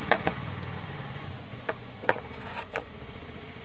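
Small plastic paint bottles being handled: several light clicks and taps as one is set down and another picked up, over a steady low hum that grows fainter partway through.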